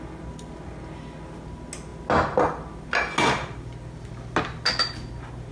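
Glass baking dishes and a plastic oil bottle being set down and shifted on a stone countertop. There are four sharp clinks and knocks between about one and a half and three seconds in, then three lighter ones near the end.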